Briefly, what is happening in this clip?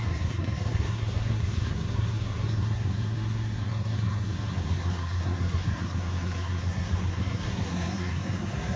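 Two CSX GE ES44AH diesel locomotives, GEVO-12 V12 engines, running with a steady low drone as they pass at close range.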